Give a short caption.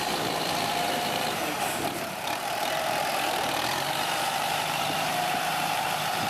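Kubota M9540 tractor's four-cylinder diesel engine working under load as its front blade pushes soil and gravel, the engine note rising and falling with the load.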